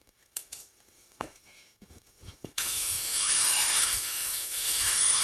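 35,000 rpm electric nail drill: a few small clicks as a bit is locked into the handpiece, then about halfway in the motor starts suddenly and keeps spinning with a high-pitched whine, its pitch wavering as the speed knob on the control box is turned.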